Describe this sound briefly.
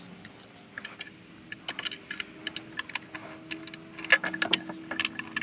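Scattered small clicks and light metallic rattling of tools and parts being handled in the engine bay during ignition coil pack work.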